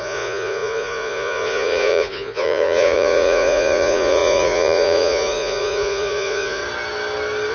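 Small electric motor of a remote-controlled toy scooter whining steadily as it drives, its pitch sliding a little as the speed changes, with a short drop-out about two seconds in.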